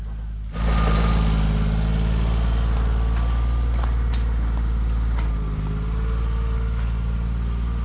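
An engine running steadily, its hum jumping suddenly louder about half a second in and then holding.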